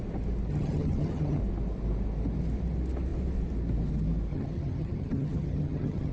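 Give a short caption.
A car driving slowly through a flooded street, heard from inside the cabin. There is a continuous low rumble of the engine and of floodwater washing against the wheels and body, swelling and easing as it goes.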